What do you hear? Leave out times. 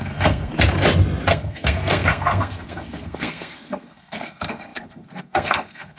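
Paper rustling and the plastic rear paper tray and guide of a Canon Pixma E3370 printer clicking and knocking as a sheet is loaded by hand: irregular clicks and handling noise throughout.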